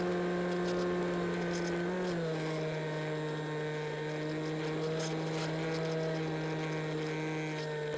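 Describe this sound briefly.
Electric motor and pusher propeller of an EasyStar model plane droning steadily, heard from on board.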